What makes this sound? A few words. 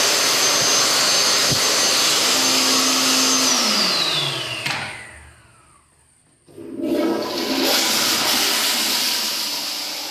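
hand dryer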